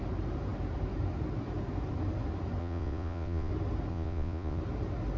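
Steady flight-deck noise of a Boeing 737-800 on final approach, with gear down and flaps 30 set: an even rush of airflow and engine noise, heaviest in the low range.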